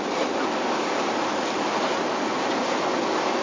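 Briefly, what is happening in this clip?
Steady rush of wind and water washing past a moving harbour cruise boat.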